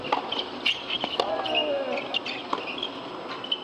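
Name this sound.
tennis ball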